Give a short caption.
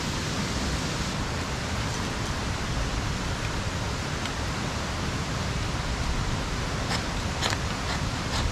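Dry sticks snapping now and then as firewood is broken by hand, over a steady rushing background noise.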